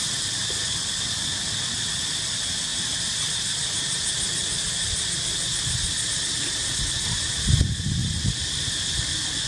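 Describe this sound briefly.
Steady, shrill chorus of insects, even throughout.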